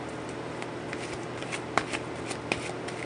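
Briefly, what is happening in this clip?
A deck of Myths and Mermaids oracle cards shuffled by hand: soft, scattered card-on-card slaps and rustles.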